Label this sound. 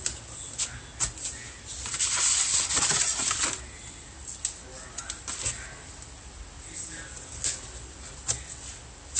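adhesive tape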